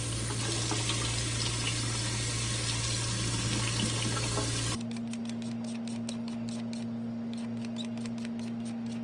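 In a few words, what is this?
water tap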